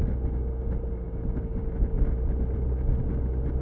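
Suzuki Burgman scooter under way at road speed: steady low wind rumble on the microphone over the engine's even hum, with no change in pace.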